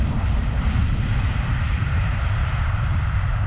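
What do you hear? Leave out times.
Boeing 737-800 airliner's CFM56-7B jet engines heard from beside the runway as it lands and rolls out.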